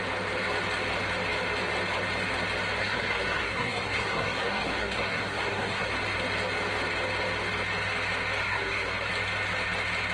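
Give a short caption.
Milling machine running with a disc gear cutter cutting a tooth into a pinion shaft held in a dividing head.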